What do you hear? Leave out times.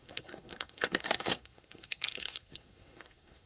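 Cardboard advent calendar door being pried and torn open by fingers.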